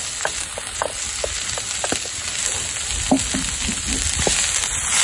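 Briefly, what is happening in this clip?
Minced onion and garlic frying in oil in a small frying pan over a wood fire, a steady sizzle.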